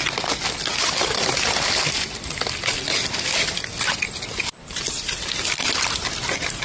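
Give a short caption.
Crinkly rustling and crackling of dry forest leaf litter being handled while wild mushrooms are picked.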